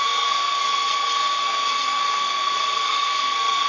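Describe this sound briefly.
Manual benchtop milling machine running an end mill through a steel block clamped in the vise, a loud, steady, high-pitched machining whine.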